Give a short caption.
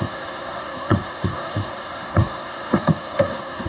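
Computer mouse clicking: single clicks and a few quick double clicks at irregular intervals, over a faint steady hum.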